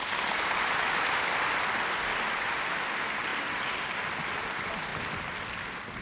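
Concert audience applauding, a steady mass of clapping that eases off slightly near the end.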